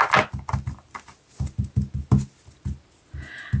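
A deck of tarot cards being shuffled and cut by hand: a brief burst of card noise at the start, then a quick run of soft taps and slaps.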